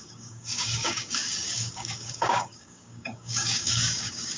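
Someone climbing the steps of an aluminium scaffold tower: rustling and shuffling, with one sharp knock on the metal about two and a half seconds in.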